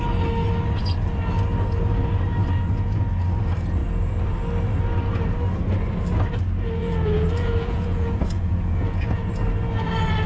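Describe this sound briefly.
Heavy diesel earthmoving machine running steadily, with a whine that holds one pitch and wavers slightly, and scattered clanks and knocks.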